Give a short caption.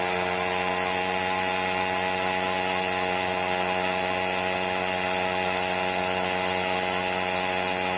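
WSK 125's single-cylinder two-stroke engine held at high revs, a steady buzz at one pitch, while the rear tyre spins on gravel in a burnout.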